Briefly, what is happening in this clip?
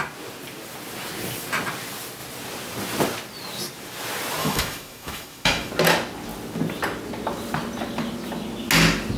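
Bedding rustling and scattered knocks and clicks of a person getting out of bed and moving about.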